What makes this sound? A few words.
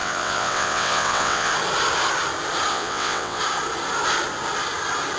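jet aircraft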